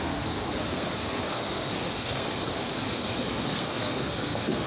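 Evening insect chorus, mostly crickets: a steady high trill, joined from about halfway in by a second insect chirping in a regular pulse, with a soft knock near the end.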